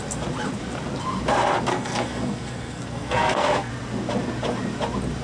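A Boston terrier moving about at a computer desk: two short rustling bursts, about one and three seconds in, with faint small knocks between them.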